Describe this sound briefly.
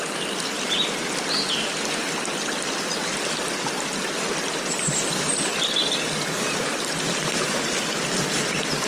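The River Tay running high: a steady rush of flowing water, with a few short high chirps scattered through it.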